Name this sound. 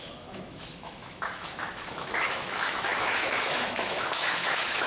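audience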